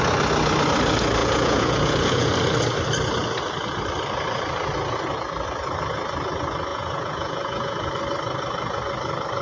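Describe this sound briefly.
Motor vehicle engine noise outdoors.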